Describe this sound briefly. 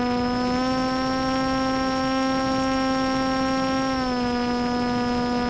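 Steady whine of the flying wing's brushless outrunner motor and propeller, carried over the 5.8 GHz video link's audio, dropping in pitch in steps as the throttle is eased back.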